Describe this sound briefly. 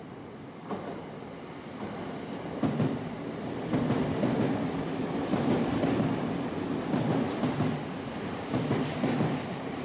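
Sotetsu 10000 series electric train running through the station at speed without stopping, wheels clattering over the rail joints.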